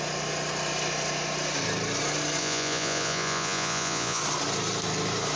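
Steady low engine hum, like an engine idling, with one sharp clink about four seconds in.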